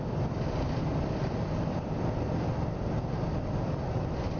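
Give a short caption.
1999 Hino Blue Ribbon city bus heard from inside the cabin while driving: a steady diesel engine drone over road rumble.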